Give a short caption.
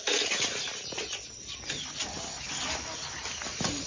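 Light clicks and rattles of bamboo slats being handled while weaving a bamboo fish trap, over a quiet rural background with faint animal calls.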